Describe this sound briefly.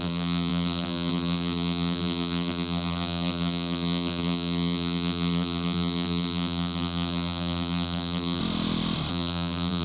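Honda CRF250X dirt bike's single-cylinder four-stroke engine running under way on a trail, its revs shifting up and down, with other trail bikes riding close ahead.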